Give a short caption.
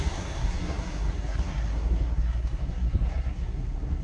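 Inside a moving car's cabin: a steady low engine and road rumble as the car drives along city streets, swelling and easing a little with speed.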